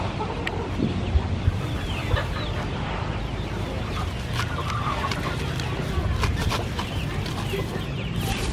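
Chickens clucking, with the rustle of lemongrass leaves being handled and a few sharp crackles near the end.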